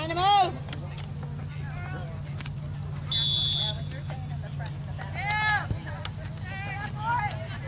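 A referee's whistle blown once, a single short steady blast about three seconds in, between loud, high-pitched shouts, one near the start and another just past the middle. A low steady hum runs underneath.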